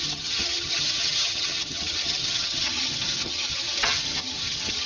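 Chopped red amaranth leaves (lal shaak) sizzling in hot mustard oil in a kadai: a steady frying hiss, with one brief clatter about four seconds in.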